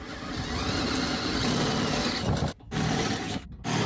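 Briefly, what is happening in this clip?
Ryobi cordless drill with an 8.5 mm twist bit boring a hole through a steel section.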